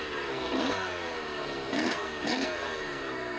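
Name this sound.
motorcycle engine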